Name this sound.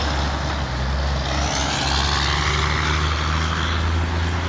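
dump truck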